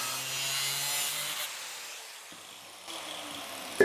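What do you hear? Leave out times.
Angle grinder's abrasive disc cutting through the thin steel wall of an empty gas bottle.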